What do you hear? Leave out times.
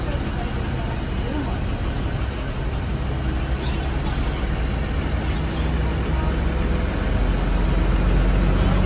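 Bus engine and road noise heard from inside the driver's cabin while cruising on a highway: a steady low engine drone with tyre and wind rush.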